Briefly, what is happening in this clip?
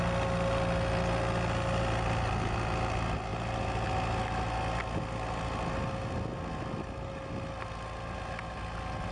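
David Brown 990 Selectamatic tractor engine running steadily under load while pulling a plough through the soil.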